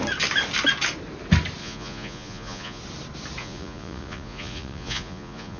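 Crinkling and rustling of a stiff sheet of patterned shoji paper being unfolded and handled, with a dull thump about a second in, then fainter scattered rustles and clicks.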